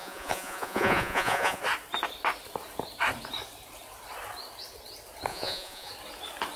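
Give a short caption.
Footsteps with irregular sharp knocks and scuffs, on checker-plate metal steps and gravel, with small birds chirping in the background.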